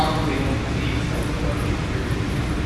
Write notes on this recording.
sound of the bridge on the +15 walkway Calgary